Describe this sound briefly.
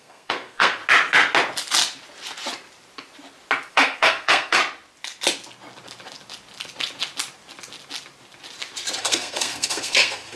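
Steel pry bar and putty knife clinking and scraping against wood as a glued-down wooden keeper strip is pried off a tambour door frame: an irregular series of sharp metallic clicks, clatters and short scrapes.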